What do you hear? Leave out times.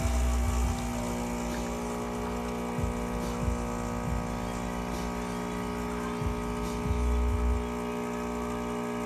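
Rancilio Silvia espresso machine's vibratory pump humming steadily as it pulls an espresso shot.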